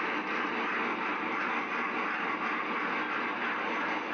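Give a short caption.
Lionel O-gauge model trains running on three-rail track: a steady rumble of wheels and motors with fine, rapid clicking.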